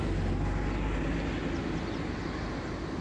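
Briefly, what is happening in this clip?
Outdoor city background noise.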